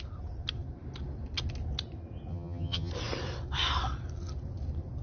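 Crisp clicks of chewing raw green guava, irregular at about two a second, with a louder, noisier crunch a little past halfway as another bite is taken.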